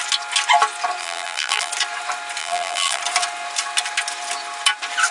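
Forks clicking and scraping against aluminium foil trays while two people eat baked macaroni, with irregular sharp clicks and a few louder knocks about one and a half seconds in and again near the end.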